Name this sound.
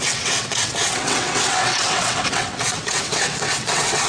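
paintbrush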